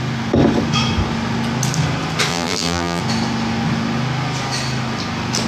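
A sharp knock about half a second in, then light clicks and crackles of a plastic water bottle being handled and its cap taken off, over a steady low hum.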